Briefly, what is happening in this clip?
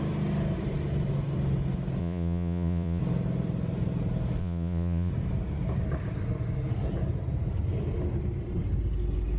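Coyote 5.0 V8 Mustang with a Corsa Extreme exhaust pulling hard, heard from inside the cabin.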